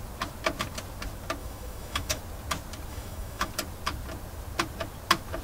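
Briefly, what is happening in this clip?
Payphone keypad buttons being pressed one after another to dial a number: a run of about twenty faint, sharp clicks at uneven spacing, with no dial tones.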